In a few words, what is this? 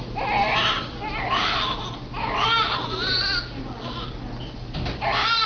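baby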